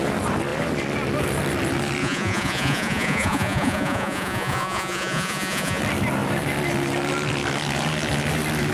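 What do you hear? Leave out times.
Several motocross bikes racing around the track, their engines revving up and down over and across one another.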